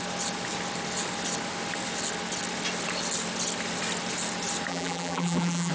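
Ampex 601-2 tube reel-to-reel recorder switched on and humming steadily, with faint scattered ticks. A little before the end the hum changes to a different, slightly louder set of low tones.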